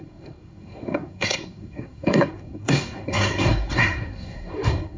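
A handful of sharp clicks and knocks from a hard plastic insect case being handled and set down on a wooden table, the loudest about three seconds in.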